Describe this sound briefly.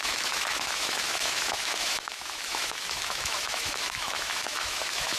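Steady rain falling in woodland: an even hiss dotted with many sharp taps of drops, with a couple of dull thumps along the way.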